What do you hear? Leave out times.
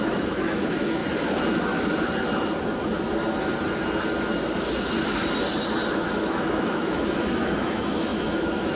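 Air-ambulance helicopter running on the helipad: a loud, steady turbine whine over rotor and engine roar, with no change in pitch.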